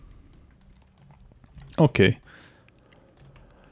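A few faint, scattered clicks from computer input while working in CAD software, with a single spoken "Ok" about two seconds in.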